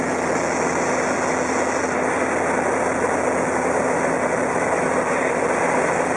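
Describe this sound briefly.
Super Decathlon's four-cylinder Lycoming engine and propeller running steadily in flight, heard from inside the cockpit with rushing airflow.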